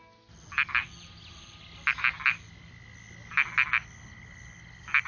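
Frogs croaking in quick runs of two to four croaks, a run about every second and a half, over a faint steady background hum.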